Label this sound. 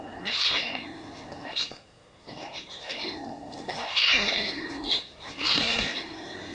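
cat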